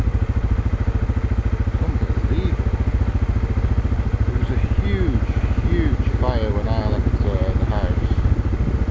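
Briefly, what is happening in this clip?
A steady, low engine drone with fine, rapid pulsing, with people talking in the background at times.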